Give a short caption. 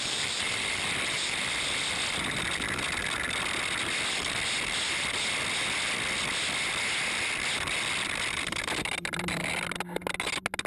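Low rush of wind and road noise from a camera on the front bumper of a Nissan Skyline GT-R R33 driven flat out.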